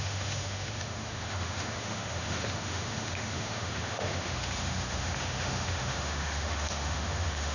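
Lumpia shanghai (pork spring rolls) deep-frying in hot oil: a steady sizzle with scattered small pops and crackles, and a low hum underneath.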